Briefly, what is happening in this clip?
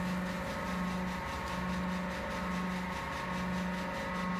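Pneumatic valve bag packing machine running steadily while filling a cement bag, amid constant plant machinery noise.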